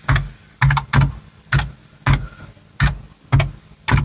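Keys of a Raspberry Pi 400's built-in keyboard pressed one at a time: about eight slow, separate keystrokes with short gaps between them.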